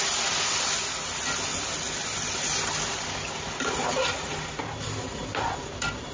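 Tamarind juice sizzling as it hits the hot oil and onion paste in a steel pot: a loud hiss at the start that fades over several seconds. In the second half there are three light clinks of a spoon against the pot.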